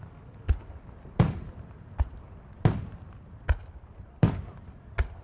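Aerial firework shells from Nomura Fireworks bursting in quick succession, about nine sharp bangs spaced roughly three-quarters of a second apart, each with a rolling echo. Louder and softer reports alternate.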